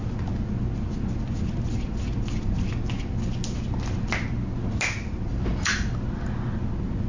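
Fingers snapping: a scatter of light snaps, then three sharp ones a little past halfway, over a low steady hum.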